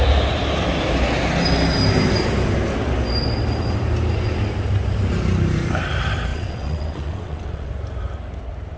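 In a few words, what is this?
vehicle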